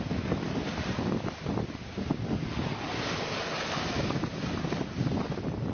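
Wind buffeting the microphone over a steady wash of water, with a brighter rush about two and a half seconds in that fades again a second and a half later.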